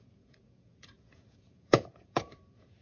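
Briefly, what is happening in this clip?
Plastic push-button tap light pressed by a toy truck being shoved into it.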